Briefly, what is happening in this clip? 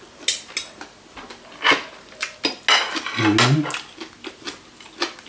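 Fork and spoon clicking and scraping against a plate while eating, in scattered sharp clinks.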